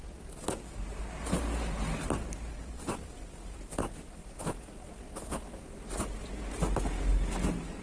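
Embroidery needle being pushed and pulled through fabric stretched tight in a hoop, stitch by stitch with silk thread: faint, irregular sharp taps as the needle pierces the fabric, with a soft rustle of thread drawn through between them.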